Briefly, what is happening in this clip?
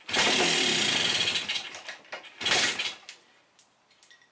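Kawasaki F7 175cc two-stroke dirtbike engine being started.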